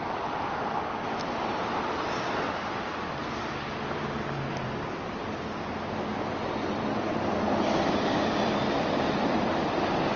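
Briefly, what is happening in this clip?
Road traffic noise.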